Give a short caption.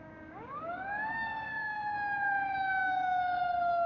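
Fire truck siren.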